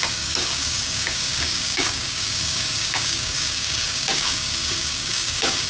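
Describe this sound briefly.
Rice stir-frying in a nonstick frying pan: a steady sizzle.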